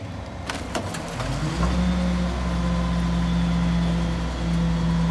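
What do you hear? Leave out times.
A Mack MR garbage truck's diesel engine held at raised revs to drive the Leach rear-loader's packer hydraulics.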